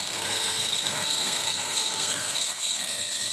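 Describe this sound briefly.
Electric pressure washer running steadily: a continuous motor-and-pump hum under a hiss.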